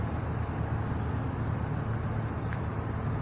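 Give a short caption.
A car's engine and road noise: a steady low rumble that holds even throughout.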